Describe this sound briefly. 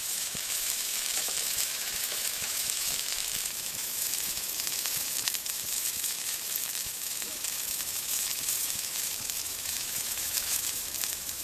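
Thick-cut wagyu steak sizzling on a hot iron plate over a campfire.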